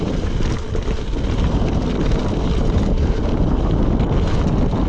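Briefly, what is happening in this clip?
Gravel bike rolling fast downhill on a loose gravel road: steady wind rush on the microphone over the rumble and rattle of tyres and bike on gravel, with constant small clicks of stones.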